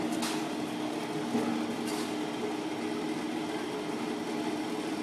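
Steady mechanical hum with a few held low tones, with a couple of faint clicks about half a second and two seconds in.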